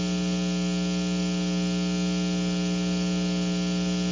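Steady electrical mains hum with several overtones and a faint hiss underneath.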